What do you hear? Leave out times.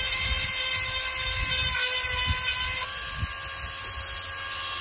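Cordless rotary chainsaw-chain sharpener whining steadily.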